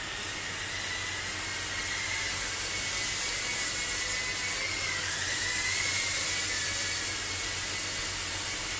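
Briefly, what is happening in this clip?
Microdrone motors and propellers whining steadily in flight, the pitch rising and falling with throttle.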